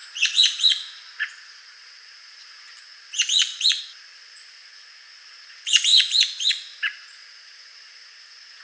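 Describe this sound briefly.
American robin giving its high, thin "squeep" call, a call whose function is uncertain.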